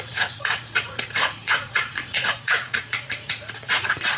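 A spoon scraping grated potato pulp against a fine wire-mesh strainer to press out the juice: quick, repeated scraping strokes, about three or four a second.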